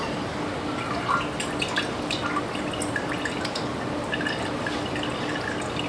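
Kombucha liquid dripping off a wet SCOBY held above a glass jar: scattered small drops, starting about a second in and continuing to near the end.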